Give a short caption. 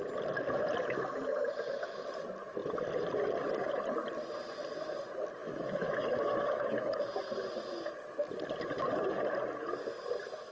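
Scuba breathing heard underwater.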